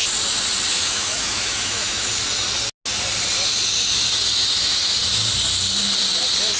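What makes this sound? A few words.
hiss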